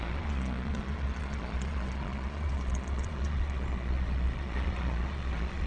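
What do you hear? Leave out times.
Diesel engines running steadily as a low rumble.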